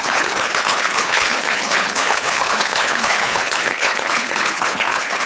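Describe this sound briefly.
An audience clapping steadily: sustained applause from a seated crowd in a cinema hall.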